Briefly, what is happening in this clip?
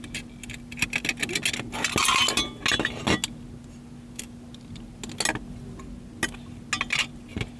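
Irregular metallic clicks, clinks and clatter from an outdoor air-conditioner disconnect box being taken apart by hand: the sheet-metal lid and the internal disconnect block are lifted out and handled on the bench.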